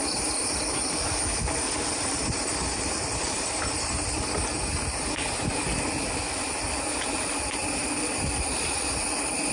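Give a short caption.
Bicycle tyres rolling over an interlocking paver-block path, a low rumble that swells and fades, under steady high-pitched insect calls in several layers.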